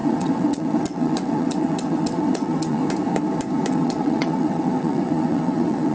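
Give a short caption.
Hand hammer striking hot wrought iron bars on a steel anvil in quick runs of blows, forging shut the gap between two bars laid side by side.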